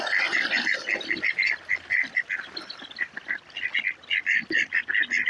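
A flock of ducks calling, a rapid stream of short calls several a second, with a brief rush of noise in the first second.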